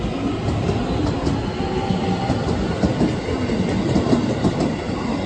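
JR West commuter electric train running along the station track: steady rumble with wheels clacking over rail joints and a wavering motor hum.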